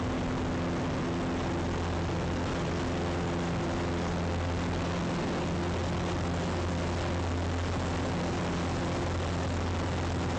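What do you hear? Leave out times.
Piper Cherokee's engine and propeller heard from inside the cabin, running low at reduced power on the landing roll.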